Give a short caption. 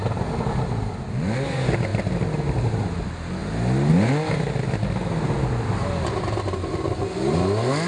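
Porsche 991 Carrera S flat-six revved repeatedly while stationary.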